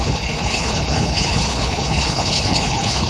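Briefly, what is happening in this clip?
Open box wagons of a freight train rolling past at speed: a steady rumble of steel wheels on the rails, with a faint high squeal coming and going.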